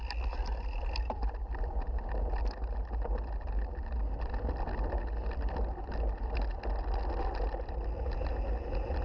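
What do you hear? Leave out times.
Ride noise from a camera mounted on a mountain bike's handlebar on a bumpy grass and gravel track: a heavy, steady rumble of wind and vibration, with frequent small rattles and clicks from the bike and the mount.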